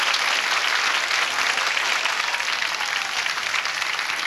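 Theatre audience applauding: many hands clapping together, slowly dying away near the end.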